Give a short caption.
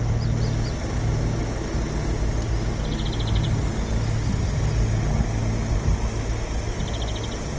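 Low, steady engine hum.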